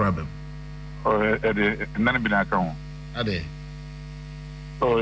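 Steady electrical mains hum underneath a voice that speaks in short stretches, with pauses between them.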